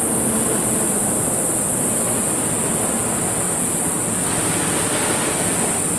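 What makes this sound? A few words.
ocean waves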